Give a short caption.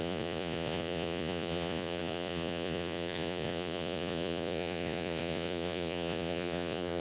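Creek water pouring over a small waterfall: a steady rushing, with no break.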